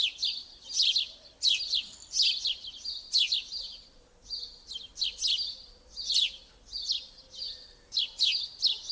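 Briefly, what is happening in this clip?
A small bird chirping in quick runs of sharp, high notes.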